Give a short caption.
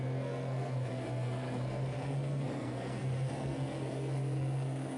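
Ford farm tractors' diesel engines running hard under full load while pulling a weight-transfer sled.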